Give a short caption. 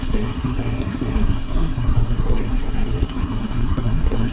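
Sport ATV engine running steadily as the quad rides over a rocky dirt trail, with frequent small clicks and rattles over the engine sound.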